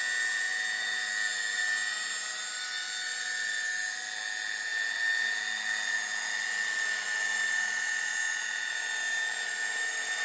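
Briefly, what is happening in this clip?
JR Voyager E electric RC helicopter hovering: a steady high whine from its electric motor and gear train, with several fixed tones over the rotor noise.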